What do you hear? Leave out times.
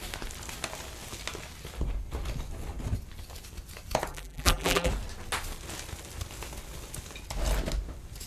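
Reformed gym chalk crushed and crumbled by hand: dry crunching and crackling of chalk chunks breaking into grit and powder, with a few sharper snaps among them.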